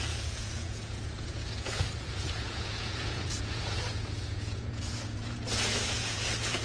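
Dry fallen leaves rustling and crackling as they are scooped with plastic leaf-grabber hand rakes and pressed down into a plastic-bag-lined trash can, louder for a couple of seconds at the start and again near the end. A steady low hum runs underneath.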